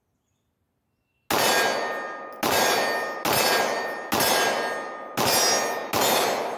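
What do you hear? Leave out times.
A few light clicks as a Glock 17 is readied.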